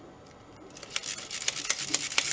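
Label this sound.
plastic parts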